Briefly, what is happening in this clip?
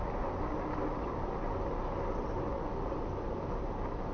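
Steady road and engine noise inside a police patrol car driving fast on a highway, a continuous rumble.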